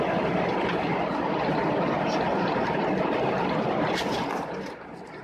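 Airliner cabin noise while taxiing: a steady rumble from the engines and rolling wheels, with a few short knocks. The rumble falls away about four and a half seconds in.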